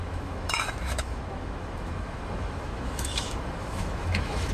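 Metal pot lid clinking and rattling as it is handled and set down over a pan, in short clatters about a second in and again around three seconds, over a steady low background rumble.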